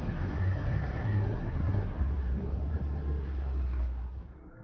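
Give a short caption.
Ski-Doo snowmobile engine running steadily under way, a loud low hum with track and engine noise.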